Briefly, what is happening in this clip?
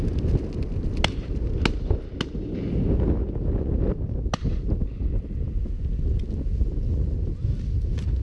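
Wind buffeting the microphone in a steady low rumble, with many scattered sharp clicks and cracks at irregular intervals.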